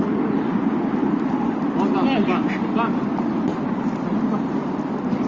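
Players shouting to each other during an outdoor football game, over a steady background hum. A single sharp thud of a football being kicked comes about three and a half seconds in.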